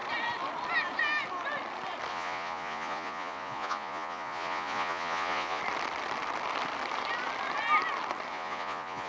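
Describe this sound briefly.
Outdoor youth football match ambience: scattered distant shouts from players and spectators over a steady hiss.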